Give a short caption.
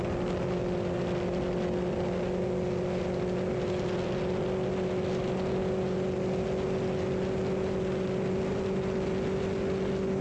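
Mercury Pro XS outboard motor running at planing speed, a steady engine note over the rush of water and wind.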